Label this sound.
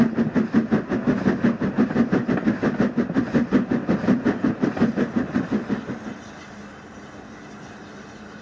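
steam train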